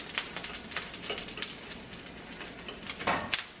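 A metal fork tapping and scraping against a nonstick frying pan while scrambling eggs: irregular clicks, several a second, with two louder knocks near the end. Under them runs a low sizzle of the eggs frying.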